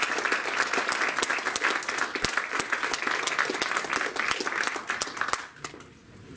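Audience applauding, then dying away to a few scattered claps near the end.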